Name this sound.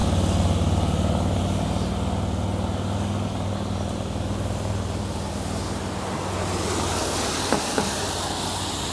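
vehicle engine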